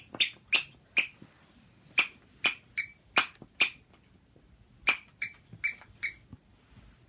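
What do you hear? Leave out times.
A plush dog toy's squeaker squeaking over and over as a small dog chews it. It starts with a few faint sounds.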